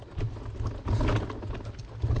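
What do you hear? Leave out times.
Wind rumbling and buffeting on the microphone of a camera on a moving bicycle, with irregular knocks and rattles scattered through it.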